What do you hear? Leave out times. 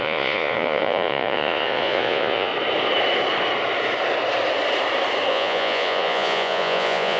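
Boeing 737-400 airliner's CFM56 turbofan engines running as it rolls out along the runway just after touchdown.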